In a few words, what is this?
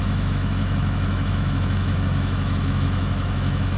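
truck engine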